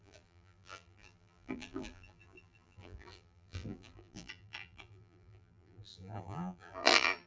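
Allen key clicking and scraping against the bolt heads and steel mounting plate of a small electric traction motor as its mount bolts are loosened to drop the motor and retension the drive chain. The light metal clicks are scattered, with a louder sharp clack about seven seconds in.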